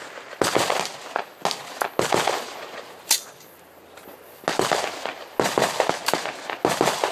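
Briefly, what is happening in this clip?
Rifle gunfire from nearby stages.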